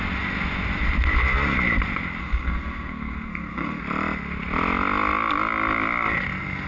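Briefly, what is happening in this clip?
Dirt bike engine revving up and down through the gears under way, heard through a helmet camera with wind rush.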